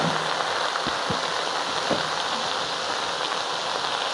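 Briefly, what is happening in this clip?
A pot of chopped greens cooking on the stove, giving a steady, dense hiss of steaming and sizzling. A few light clicks sit over it.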